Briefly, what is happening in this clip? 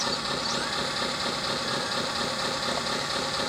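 Hydraulic model CAT excavator running as it digs and swings.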